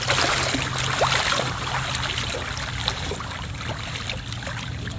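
Shallow seawater at the shoreline splashing and trickling, with many small splashes over a steady low rumble.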